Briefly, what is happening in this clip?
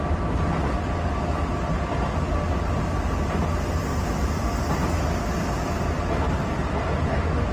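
Tokyo Metro 18000 series electric train running at speed, heard from the driver's cab: a steady rumble of wheels on rail with a faint steady whine, and a few separate clacks as the wheels cross rail joints.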